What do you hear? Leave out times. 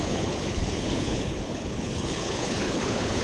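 Sea waves breaking and washing over shoreline rocks in a rough sea, coming in uneven surges, with wind buffeting the microphone.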